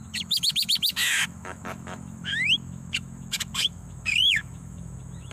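Mynas calling. About half a second in there is a quick run of five or six chirps and a harsh screech, followed by scattered whistled notes, some of them rising.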